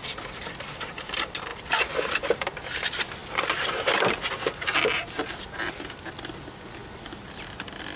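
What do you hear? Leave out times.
Scattered light clicks and knocks from hands handling a small portable reel-to-reel tape recorder as its plastic reels are lifted off and the case is handled.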